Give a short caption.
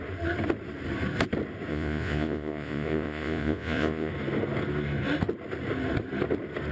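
Racing boat's outboard motor running flat out under a constant rush of spray and water, with frequent sharp knocks as the hull slams over the waves.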